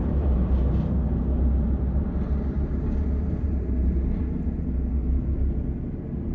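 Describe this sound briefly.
Small river ferry's engine running steadily during the crossing, a loud low drone heard from inside a motorhome parked on its deck.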